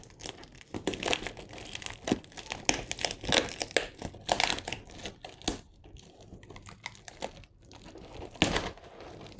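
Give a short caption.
Packing tape and plastic parcel wrapping being peeled, torn and crinkled by hand, in irregular bursts of tearing and rustling with short pauses between.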